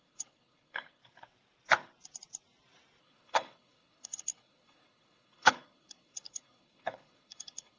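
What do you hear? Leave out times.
Computer mouse clicking.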